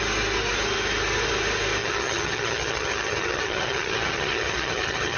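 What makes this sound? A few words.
cordless drill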